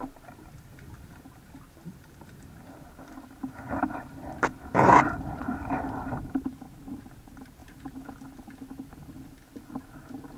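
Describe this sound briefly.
Water sloshing and a dull steady hum through an underwater camera housing during a breath-hold dive, with scattered knocks.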